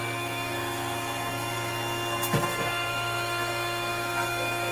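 GE H80 turboprop of a DHC-3 Turbine Otter seaplane running at idle, heard from inside the cockpit as a steady hum made of several held tones. A single brief knock comes about two and a half seconds in.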